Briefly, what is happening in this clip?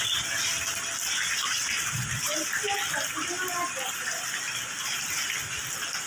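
Steady rain falling, a continuous hiss with scattered drips.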